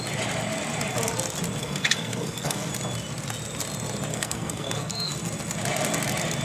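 Horizontal flow wrap packing machine running steadily, with a constant high whine and scattered sharp clicks as the printed wrapping film feeds through.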